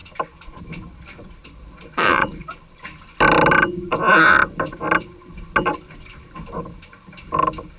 Lithuania, Paluse, pontoon
contact microphone between the planks of a pontoon...strangely, it also has captured a voice of my 7 months old son:)